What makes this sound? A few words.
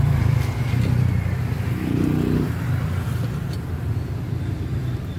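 rumble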